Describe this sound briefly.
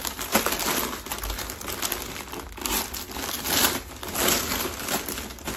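Gift wrapping crinkling and rustling in irregular handfuls as a present is unwrapped.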